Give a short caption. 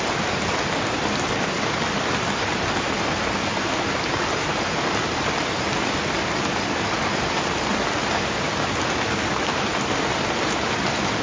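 Steady, even hiss of falling water, with a few scattered light ticks of drops.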